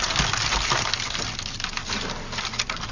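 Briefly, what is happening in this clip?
Seawater pattering and dripping off the netting of a freshly hauled crab pot as it is tipped and shaken over a plastic basket, with small knocks of the pot and crabs against the basket, over a low rumble.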